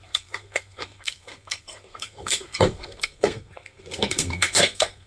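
Wet, sticky mouth clicks and smacks of fufu and waterleaf soup being eaten by hand, close to the microphone: an irregular run of small clicks, with a few louder smacks about two and a half seconds in and again about four and a half seconds in.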